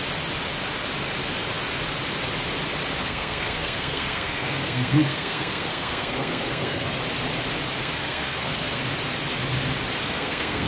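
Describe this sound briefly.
Heavy rain falling steadily on a paved street.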